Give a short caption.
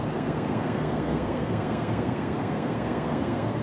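Steady, even hiss of room noise, with a faint low hum underneath.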